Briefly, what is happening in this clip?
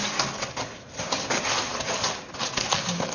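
Soft, irregular gritty rustling and small clicks as freshly fried krapfen are turned by hand in a glass bowl of granulated sugar.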